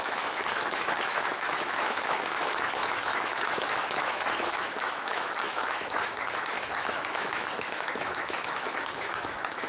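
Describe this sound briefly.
An audience applauding.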